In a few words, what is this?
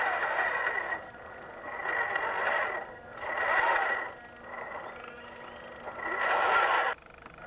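RC car motor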